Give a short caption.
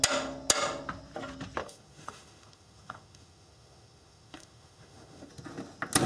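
A 3-pound hammer striking an open-end wrench on a rusted-in exhaust oxygen sensor.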